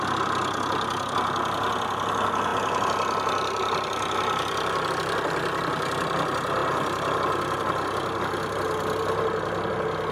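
Eicher tractor's diesel engine running steadily while pulling a rotavator through the soil.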